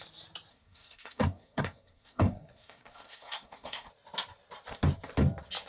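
A few sharp metal clanks and knocks, some ringing briefly, from tools being handled at a car wheel; the loudest come about two and five seconds in.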